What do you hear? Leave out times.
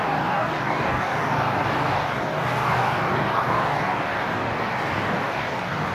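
Steady road traffic noise from the busy street below: a continuous rush of passing cars with a low engine hum.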